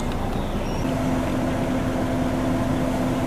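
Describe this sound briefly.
Steady outdoor background of distant road traffic.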